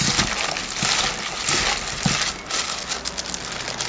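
Plastic-gloved hand rubbing sticky soy glaze into cooked chicken drumettes in a glass bowl: the disposable glove crinkles and the coated meat squishes wetly, an irregular rustling.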